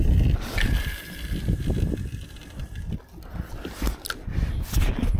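A spinning rod and reel being worked by hand: reel turning and handling knocks, with a few sharp clicks. Underneath is an uneven low rumble of wind buffeting the microphone.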